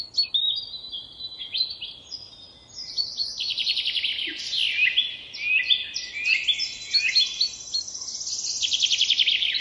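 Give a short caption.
Songbirds singing.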